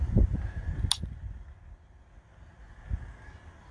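Low, irregular rumbling on an outdoor microphone, typical of wind or handling, with one sharp click about a second in.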